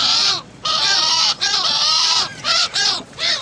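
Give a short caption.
Seagulls calling.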